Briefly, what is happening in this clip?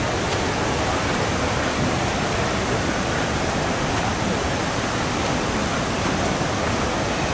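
Rushing creek water: a steady, even hiss.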